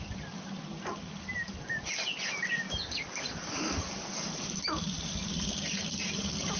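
Sharp-tailed grouse calling on a lek: several displaying males give scattered short clucks, chirps and coos, with two sharper calls about three and a half and four and a half seconds in.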